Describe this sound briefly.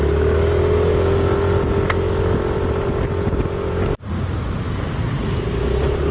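Yamaha motor scooter's engine running steadily while riding, with road and wind noise.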